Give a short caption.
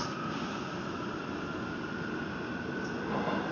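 Gwangju Metro Line 1 train running through a tunnel: a steady rumble of wheels on rail.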